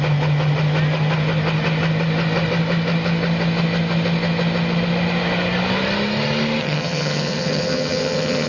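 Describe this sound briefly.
John Deere super stock pulling tractor's turbocharged diesel engine, first held at a steady high idle on the line.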